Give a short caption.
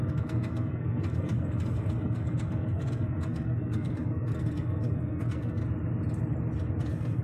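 Steady engine and road rumble of a moving road vehicle.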